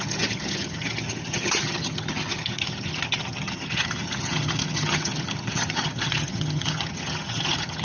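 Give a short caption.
Clear plastic packaging bag crinkling and rustling as it is handled and opened, with scattered sharp clicks.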